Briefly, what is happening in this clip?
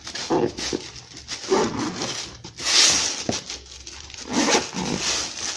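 Handling of a nylon first-aid pouch as it is packed and zipped shut: irregular rustling and scraping of fabric and contents, with a few louder zipper strokes.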